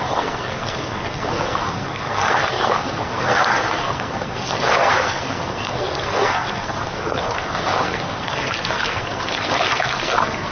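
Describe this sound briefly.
Gentle sea water lapping and splashing against shoreline rocks.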